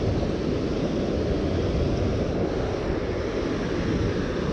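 Steady rush of river water flowing below a dam spillway, with a low rumble of wind on the microphone.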